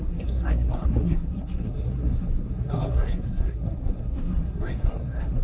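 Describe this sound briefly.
Steady low rumble of engine and road noise inside the cabin of a moving car, with voices talking intermittently over it.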